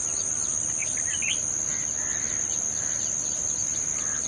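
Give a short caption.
Steady high-pitched drone of insects, the loudest sound throughout.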